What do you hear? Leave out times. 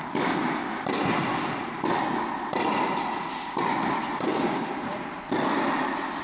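Tennis balls struck by racquets and bouncing on an indoor hard court in a steady warm-up rally, each sharp pop echoing around the hall.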